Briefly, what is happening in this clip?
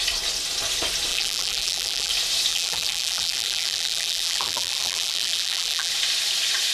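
Battered chicken deep-frying in hot oil in a Dutch pot.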